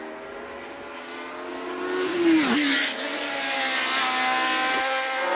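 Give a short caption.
Historic Formula One cars' normally aspirated racing engines running at high revs, several at once.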